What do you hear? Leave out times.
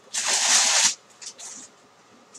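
Shrink-wrap being torn off a cardboard box and the box opened by hand: crinkling plastic with scattered sharp crackles and cardboard clicks.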